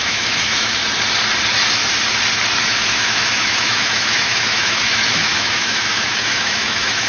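Bite-size pork tenderloin pieces frying in oil in a nonstick skillet: a steady sizzle during a quick sear that leaves the pork not yet cooked through.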